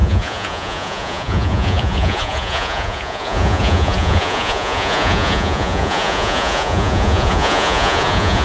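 Water rushing and splashing along the hull of a rowing skiff under way, with wind buffeting the microphone in low rumbling gusts every second or two.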